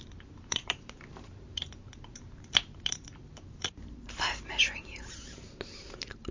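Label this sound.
fingernail tapping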